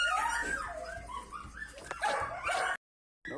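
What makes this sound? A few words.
dog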